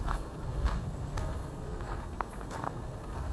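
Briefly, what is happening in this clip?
Footsteps of one person walking at a steady pace on a dirt forest path, each step a short crunch, over a low rumble.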